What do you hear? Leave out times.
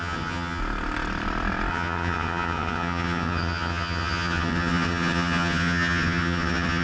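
Honda ATV engine running at a fairly steady pace while riding over sand, with a low wind rumble on the microphone and a few short jolts from bumps.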